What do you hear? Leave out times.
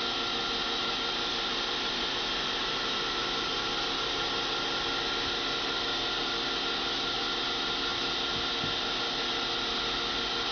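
Water-cooled circular saw of a stone cutting machine running and cutting stone tiles: a steady, loud grinding whine with the hiss of the cooling water spray.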